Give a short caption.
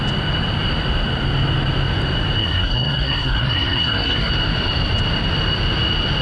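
F-15C Eagle jet engines running steadily at a distance, a high turbine whine with two tones drifting slowly down in pitch over a rushing roar.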